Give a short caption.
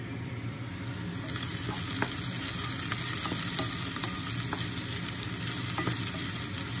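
Wooden spoon stirring and scraping food in a stainless steel pan over a steady sizzle of frying, with scattered light taps of the spoon on the pan.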